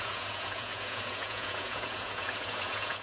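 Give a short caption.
Chicken pieces in a thick tomato-and-yogurt masala sizzling and bubbling in a frying pan over a gas flame, a steady hiss.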